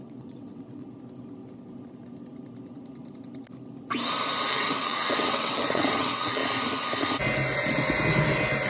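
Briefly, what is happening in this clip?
Electric hand mixer with twin wire beaters running at a steady speed, beating flour into an egg-and-sugar sponge cake batter in a glass bowl.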